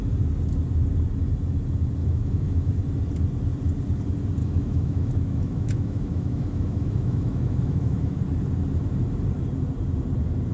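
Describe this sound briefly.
Car driving along a road, heard from inside the cabin: a steady low rumble of engine and road noise.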